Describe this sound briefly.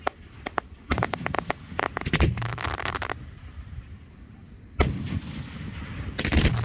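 Aerial fireworks going off.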